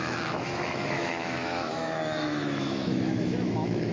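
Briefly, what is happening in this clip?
Several small race motorcycles, one of them a Moriwaki MD250, lapping the circuit: their engines rev up and drop back again and again as they accelerate, shift and brake through the corners, several at once and overlapping.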